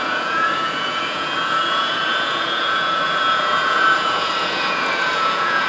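Model trains running on the layout, giving a steady high whine, with other tones that slowly rise in pitch, hold, and fall back over several seconds.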